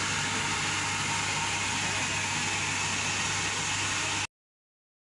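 Steady hiss with a constant low hum from a steam locomotive standing at the platform, letting off steam; it cuts off suddenly about a second before the end.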